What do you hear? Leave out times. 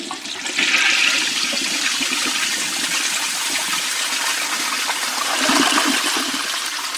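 1927 Standard Devoro flushometer toilet flushing.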